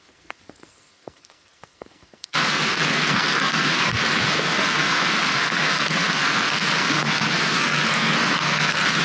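Single water drops falling off a rain-soaked tarp edge into a bottle, scattered ticks. About two and a half seconds in, a sudden switch to steady, loud rain.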